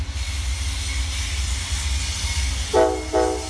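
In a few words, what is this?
passenger train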